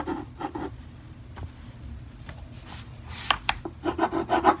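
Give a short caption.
A hand-held drawing pen scribbling back and forth on paper while colouring in, in short bursts of quick scratchy strokes with brief pauses between.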